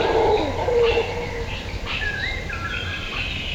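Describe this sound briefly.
Forest birds calling: many overlapping short chirps and whistles, some rising.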